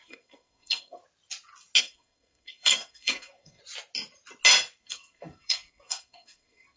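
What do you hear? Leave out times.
Metal fork clinking and tapping against a glass serving plate in a series of irregular sharp clicks.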